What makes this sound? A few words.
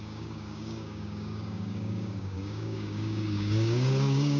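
car engine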